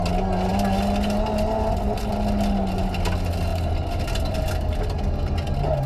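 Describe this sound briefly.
BMW 325 Group A rally car's straight-six engine pulling hard at high revs, heard inside the cabin over heavy road noise.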